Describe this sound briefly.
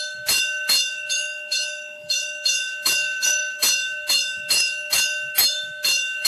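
Metal temple bell rung in a fast, steady, even stream of strokes during the puja.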